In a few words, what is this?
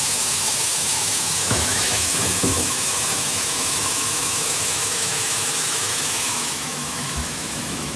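shower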